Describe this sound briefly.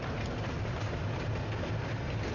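Freight train led by an EMD SW9 switcher rolling past: boxcars and gondolas go by with a steady rumble and the clickety-clack of wheels over rail joints.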